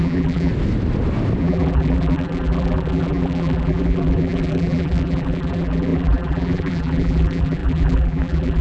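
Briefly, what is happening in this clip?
Steady wind noise on the camera microphone over the low road rumble of a car driving.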